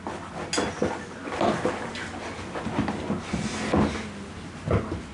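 A cat knocking into boxes and a plastic container as it rummages: a few sharp knocks and bumps, the loudest about four seconds in.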